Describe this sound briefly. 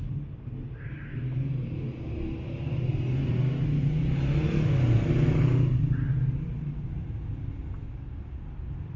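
City street traffic: motor vehicles passing with a steady low engine rumble.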